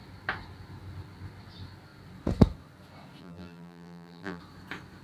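Chalk writing on a blackboard: a handful of short, sharp taps and light scrapes as the chalk strikes and drags across the board, the loudest a deeper knock a little under two and a half seconds in.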